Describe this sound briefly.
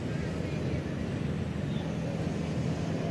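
Steady low engine drone, with a few faint bird chirps above it.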